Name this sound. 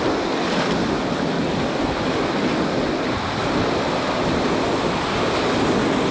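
river rapids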